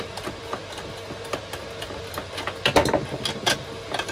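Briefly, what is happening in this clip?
Handling noise at a wooden workbench: thin cable rustling and scattered clicks and knocks as wire and plastic weather-station parts are moved about. Under it runs a steady hum from servers in the workshop.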